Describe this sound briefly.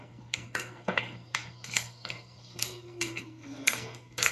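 Long metal spoon stirring chunks of crab and potato in a metal cooking pot.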